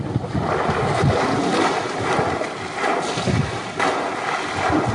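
African elephant swishing grasses and lilies through shallow river water with its trunk: steady splashing and sloshing of water, with a few low thuds.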